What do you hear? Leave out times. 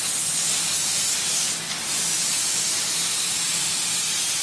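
Compressed-air paint spray gun hissing steadily as it lays paint on.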